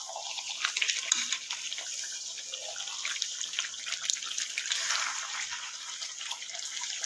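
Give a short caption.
Water running from a tap into a sink, splashing and trickling unevenly.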